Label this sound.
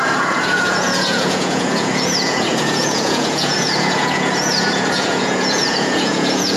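crickets and birds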